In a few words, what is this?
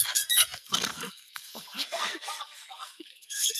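squeaky toy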